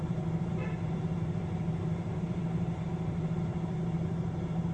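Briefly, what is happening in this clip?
Heavy diesel machinery running steadily with a constant low drone, as a reach stacker handles shipping containers beside a truck trailer.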